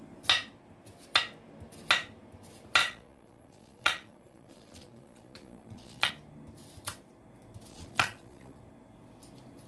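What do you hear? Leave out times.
Chef's knife slicing a cucumber on a wooden cutting board.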